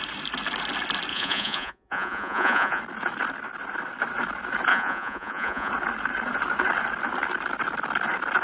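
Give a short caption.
Continuous rattling and clattering over a steady hiss: a fixed outdoor camera and its mount shaking in a strong earthquake.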